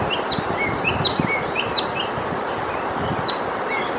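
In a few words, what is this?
bird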